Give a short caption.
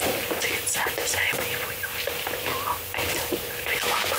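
Two people whispering quietly to each other in a small room, with scattered faint clicks and a faint steady hum underneath.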